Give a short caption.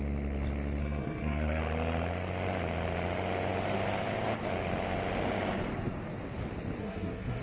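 John Deere tractor engine running as the tractor drives along a farm track, its note growing stronger in spells as it pulls harder, with steady wind rush on the microphone.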